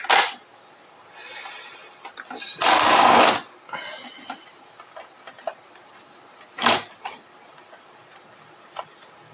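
Handling noises at a soldering bench: a few sharp clicks and knocks, a short rushing hiss lasting about a second about two and a half seconds in, and another click later on.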